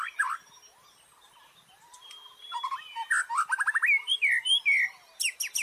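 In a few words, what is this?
songbird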